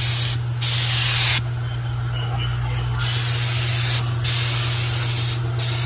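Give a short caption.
Air-powered gravity-feed paint spray gun hissing as it sprays paint in passes. The hiss breaks off briefly several times where the trigger is let go.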